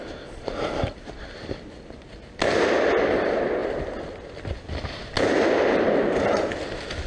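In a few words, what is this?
gunshot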